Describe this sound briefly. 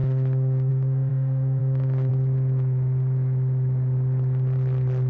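Radio-controlled model airplane in flight, heard from a camera mounted on it: the motor and propeller hum steadily at one even pitch, with a few faint brief hisses over the top.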